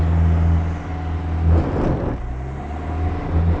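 2021 Subaru Crosstrek Sport's 2.5-litre naturally aspirated engine working hard up a soft silt hill, all-wheel drive with wheels slipping and digging in. The engine note is steady, dips a little after halfway and picks up again near the end.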